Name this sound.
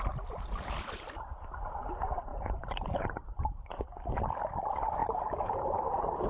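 stream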